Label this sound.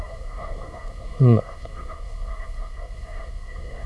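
gunshot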